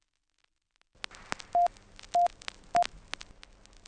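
About a second of silence, then old-film soundtrack crackle with scattered clicks and pops, and three short high beeps about half a second apart.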